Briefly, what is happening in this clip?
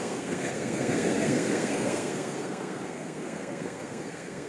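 Sea waves breaking and washing up a sandy shore.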